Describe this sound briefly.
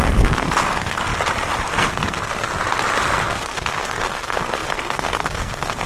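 Pouring rain pattering steadily, a dense spray of small drop impacts.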